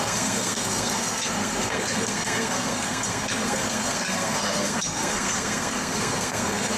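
Onion slices sizzling steadily on a hot teppanyaki griddle, with the chef's metal spatula and fork clicking against the steel plate several times.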